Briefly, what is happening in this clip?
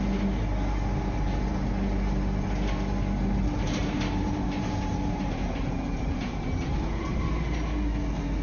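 Inside a DAF SB120 Wright Cadet single-deck bus on the move: the engine drones steadily under road noise, with scattered rattles and clicks from the body and fittings.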